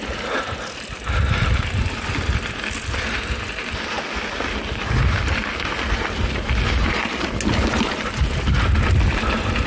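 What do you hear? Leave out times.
Wind buffeting the microphone outdoors, a low rumble that rises and falls in gusts.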